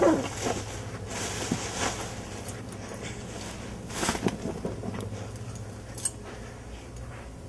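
Chihuahua puppy growling in play as it tussles with a towel: a short growl right at the start, the loudest sound, and another about halfway through, with fabric rustling in between.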